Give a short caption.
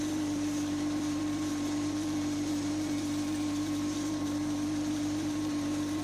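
Horizontal continuous casting machine running with a steady hum and one strong constant tone, over the hiss of cooling water spraying onto the cast metal bar.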